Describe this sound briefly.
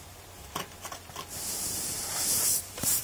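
A cat pawing and nosing at a stack of paper comic books: scattered small taps and scrapes.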